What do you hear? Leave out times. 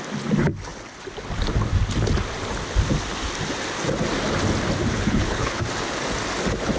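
Shallow river riffle rushing and splashing around a kayak's hull as it runs through the rapids. Wind buffets the microphone in uneven low rumbles.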